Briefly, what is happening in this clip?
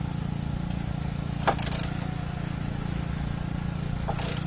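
A few sharp clicks from an ETOOLAB half-inch-drive click torque wrench as a bolt is pulled to 50 foot-pounds; the click is the sign that the set torque has been reached. A steady low rumble runs underneath.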